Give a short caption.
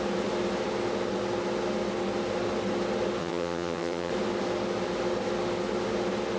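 Steady mechanical hum from a running workshop machine, constant in pitch and level.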